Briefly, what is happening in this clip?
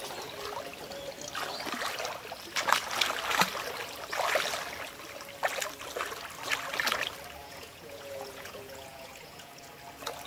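Creek water splashing and sloshing as people wade and swim through it.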